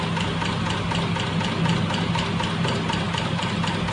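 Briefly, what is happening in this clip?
Homemade magnet-coupled crankshaft mechanism running steadily, driven by a small electric motor: a steady motor hum with a fast, even mechanical clatter from the rocking linkage and cranks.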